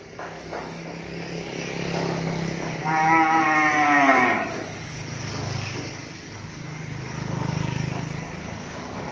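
A young bull moos once, loud, about a second and a half long and dropping in pitch at the end, with a softer low hum before and after.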